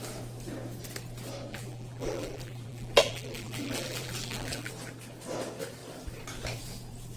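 Soft pattering and handling sounds as chopped scallions are shaken from a plastic bowl onto soft dough, over a steady low hum. One sharp click about three seconds in is the loudest sound.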